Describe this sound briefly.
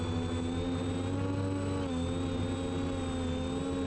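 The electric motors and propellers of a 1.16 kg quadcopter, heard close up from its onboard camera: a loud, steady buzzing whine whose pitch wavers up and down as the motors change speed to hold the craft steady in the wind.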